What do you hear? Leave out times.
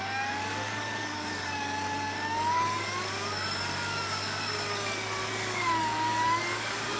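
Off-road 4x4 machinery running.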